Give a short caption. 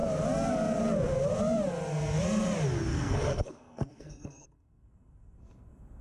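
FPV quadcopter's electric motors whining, the pitch rising and falling with the throttle.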